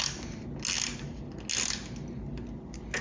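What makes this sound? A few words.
ratcheting screwdriver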